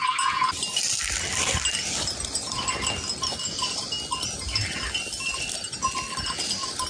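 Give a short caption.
Flock of sheep grazing, with occasional bleats.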